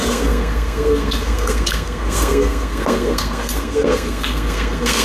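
Stainless steel chopsticks clicking against a metal bowl, two sharp clicks about a second apart, amid small wet eating sounds and a short slurp near the end.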